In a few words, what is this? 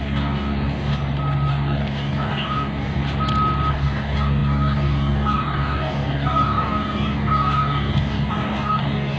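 reversing alarm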